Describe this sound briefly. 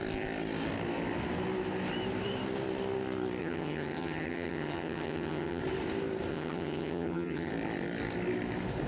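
Motorcycles and small car engines revving hard as they circle the vertical wooden wall of a well-of-death drum, their pitch rising and falling over and over in overlapping waves.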